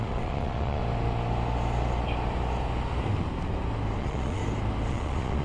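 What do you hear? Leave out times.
Motorcycle engine accelerating up through the gears, its pitch rising in each gear.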